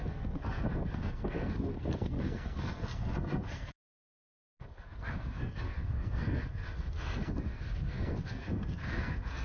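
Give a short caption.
Horses galloping on turf, hoofbeats under heavy wind buffeting the microphone.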